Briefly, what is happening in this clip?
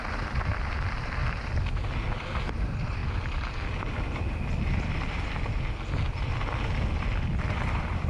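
Wind buffeting the microphone of a camera on a moving mountain biker, over the rumble of tyres rolling on a dirt and gravel trail.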